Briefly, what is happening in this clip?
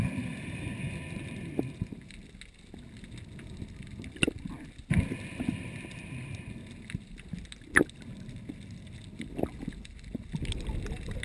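Underwater sound picked up through a camera housing during a freedive: muffled water rush and bubbling from the diver's finning, swelling and fading, with scattered clicks and knocks.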